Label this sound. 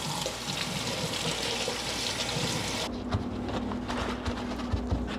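kitchen tap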